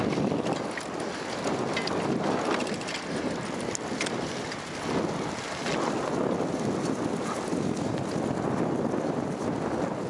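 Wind buffeting the microphone as it moves fast through open air: a loud, steady rushing noise, with a few light ticks in the first half.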